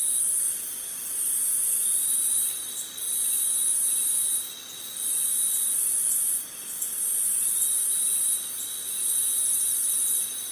Iracambi - moonlight
recorded at Iracambi, an NGO dedicated to preserve and protect the Atlantic Forest
Muriaé - MG, Brazil, 28 July 2017, 21:30